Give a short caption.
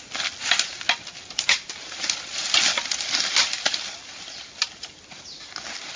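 Machete blade striking a green stick as it is chopped into a skewer.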